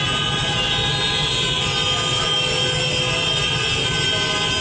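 Massed motor scooters and motorcycles running together, a steady engine din with many horns held and tooting over it.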